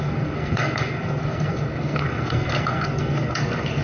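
American bully dog eating from a stainless steel bowl: scattered clinks and knocks of teeth and muzzle against the metal, the sharpest about three quarters of a second in, with a low steady hum underneath.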